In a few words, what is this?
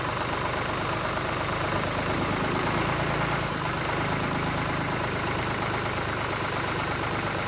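tractor engine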